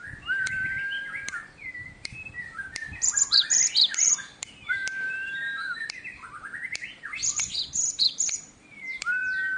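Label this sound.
tit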